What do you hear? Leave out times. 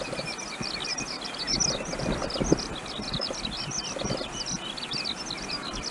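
Dense, rapid chirping of many small birds, a continuous twitter with a faint steady high tone beneath it. A few low thumps come through.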